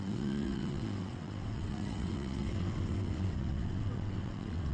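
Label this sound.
motorcycle engine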